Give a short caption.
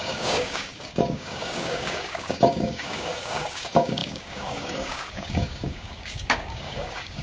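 Long-handled scrubbing brush working over a wet, soapy carpet in repeated irregular strokes, with scrapes and knocks.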